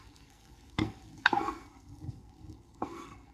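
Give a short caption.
Sliced mushrooms and onions sizzling in a non-stick frying pan as they are stirred with a spatula, over a steady low hum.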